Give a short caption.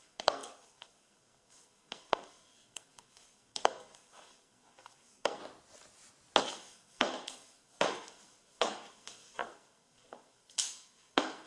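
Black patent-leather stiletto high heels clicking on a wooden floor in slow, uneven steps.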